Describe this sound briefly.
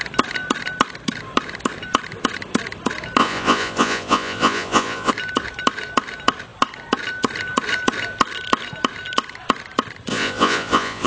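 Large kitchen knife chopping on a wooden chopping board.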